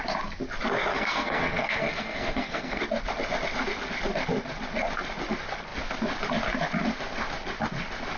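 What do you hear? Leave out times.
Liquid pottery glaze sloshing and churning as it is shaken hard inside a plastic bottle, with the bottle's plastic crackling, to remix glaze that has settled and hardened at the bottom from long storage.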